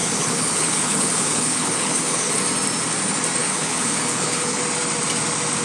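Heavy diesel machinery running steadily: an asphalt paver being fed by a tipping dump truck. It makes a loud, even din with a faint steady hum.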